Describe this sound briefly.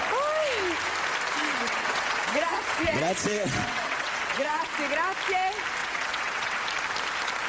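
Studio audience applauding steadily, with voices speaking over the applause.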